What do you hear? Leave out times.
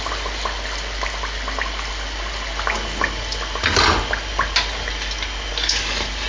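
Samosas deep-frying in hot oil in a karahi: a steady, low sizzle with small scattered crackles.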